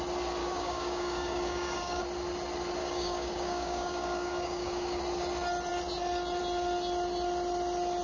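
Overhead router running at speed, a steady whine from the spindle over the noise of the bit cutting wood as a picket blank on a template is fed by hand under it.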